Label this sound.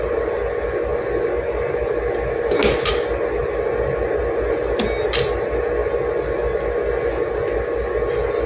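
ultrasound machine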